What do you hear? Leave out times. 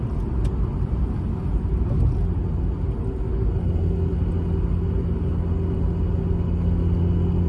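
Mazda RX-8's twin-rotor rotary engine and road noise droning steadily inside the cabin while driving.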